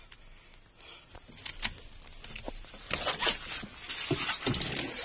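Scattered clicks, knocks and rustles of someone moving about and handling things in a truck cab, with one loud thump near the end.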